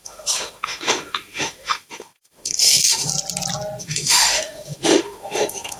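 Crisp crunching and chewing of fried besan pakoras (gram-flour fritters) close to the microphone. A run of short crunches, with the loudest bites about two and a half and four seconds in.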